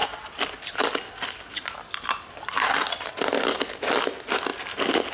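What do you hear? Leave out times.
Hard chunks of coloured ice being bitten and crunched, in runs of sharp cracks with a few brief lulls.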